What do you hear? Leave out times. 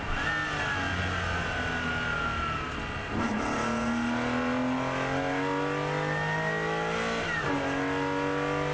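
Porsche RSR rally car's flat-six engine heard from the cockpit at full throttle.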